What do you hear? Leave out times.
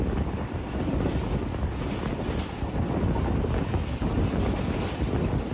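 Passenger train coach running at speed: wheels rumbling and clattering on the rails, with a steady rush of wind across the microphone.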